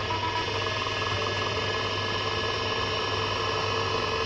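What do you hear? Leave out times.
Old Seagate ST-251 MFM hard drive spinning in a 286 PC, a steady whine of several fixed tones over a low hum.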